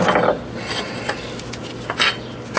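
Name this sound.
impact wrench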